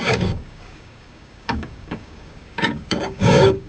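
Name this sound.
hand file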